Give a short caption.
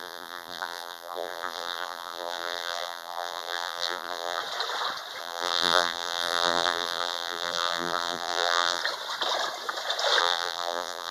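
Footsteps wading through shallow water, an irregular run of small splashes and sloshes.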